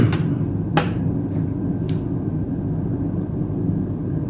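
Steady low room hum with a short sound right at the start and two light clicks, about one and two seconds in.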